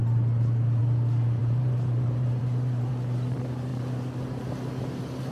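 Small fishing boat's outboard motor running under way, a steady low hum at an even pitch that eases slightly in level partway through.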